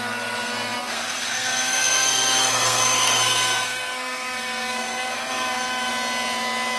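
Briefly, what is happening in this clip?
Numatic Henry HVR200 cylinder vacuum cleaner with its 620 W single-speed motor running while an Airobrush turbo head is pushed over carpet.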